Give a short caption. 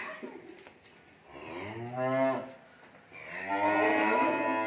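Cattle mooing: about four long moos, one after another, one of them dropping in pitch.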